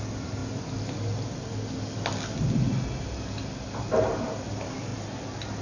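Gulab jamun balls deep-frying in oil on a low flame, a steady gentle sizzle. A steel slotted spoon nudging the balls in the pan makes a couple of short clicks and scrapes, about a third and two thirds of the way in.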